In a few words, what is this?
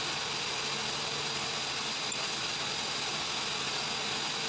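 machinery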